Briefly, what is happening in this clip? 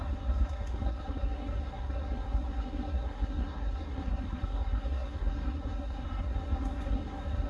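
Steady low rumble with a steady, many-toned hum: the background noise of an Airbus A350 cockpit with its systems powered up. A few faint clicks come through, about three in all.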